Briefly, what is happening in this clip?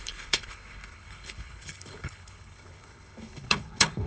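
Sharp metal clicks and knocks from tools worked against a rusty front brake caliper.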